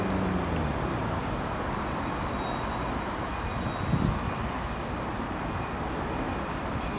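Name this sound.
traffic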